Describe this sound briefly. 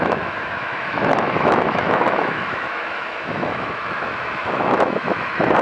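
Airliner engines at high power during a departure.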